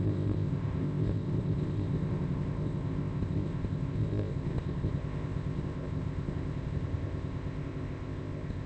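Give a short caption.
Steady low rumbling outdoor noise picked up by a nest camera's microphone, with a faint constant high-pitched electrical whine.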